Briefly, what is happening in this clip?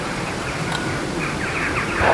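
A steady rushing noise.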